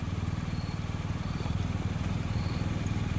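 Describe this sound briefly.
BMW R 1250 GS boxer-twin motorcycle engine running at low revs as the bike rolls up slowly and stops.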